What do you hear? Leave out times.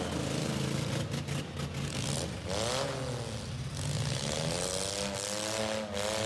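Several demolition derby trucks' engines revving up and down hard over a steady low engine rumble, with several sharp bangs.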